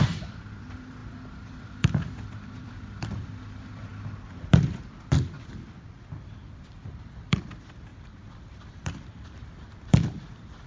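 Soccer ball being struck with the inside of the foot on artificial turf: about eight sharp thuds of passes and shots, spaced irregularly one to two seconds apart.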